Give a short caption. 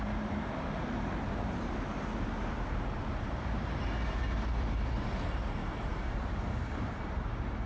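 Steady road traffic on a busy dual carriageway: cars, vans and heavy lorries passing, with continuous tyre noise and a deep engine rumble.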